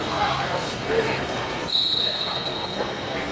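Indistinct voices in a large gym hall, with a short, steady high-pitched tone a little past the middle.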